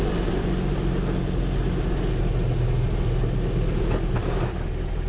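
Kubota RTV-X1100C utility vehicle's three-cylinder diesel engine running steadily at a set PTO throttle while it drives the front-mounted sweeper. The engine note eases slightly near the end.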